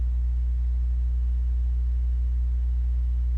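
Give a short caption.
Steady low electrical hum, a constant drone at mains frequency with no other sound over it.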